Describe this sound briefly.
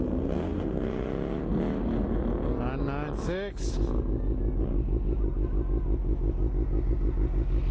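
A group of cruiser motorcycles running and pulling away one after another, a steady low engine rumble throughout.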